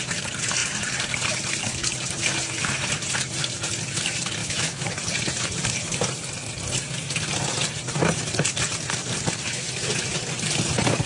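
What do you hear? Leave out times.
Tap water running and splashing into a stainless steel sink as raw chicken pieces are rinsed by hand, with a few sharp knocks against the sink.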